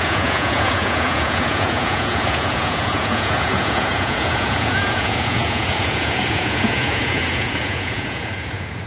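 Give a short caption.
Fountain jets spraying and splashing into a stone basin.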